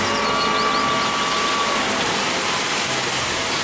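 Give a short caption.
Light dump truck's engine running hard while its hydraulic hoist raises the tipper bed, with a steady rushing hiss of sand pouring out the back.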